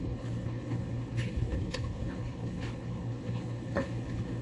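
Steady hum of household appliances running (dehumidifier, clothes dryer and air conditioner), with a few faint ticks and one sharp click about four seconds in as a chrome badge is pressed by hand onto a plastic breather cover.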